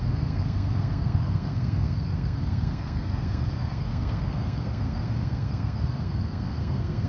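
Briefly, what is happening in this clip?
Outdoor ambience: a steady low rumble with a continuous high-pitched insect buzz over it, and a few faint chirps now and then.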